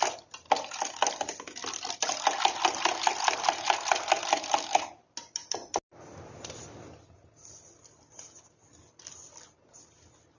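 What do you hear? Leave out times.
Whisk beating a thin yogurt mixture in a stainless steel bowl.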